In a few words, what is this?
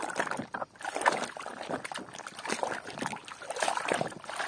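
water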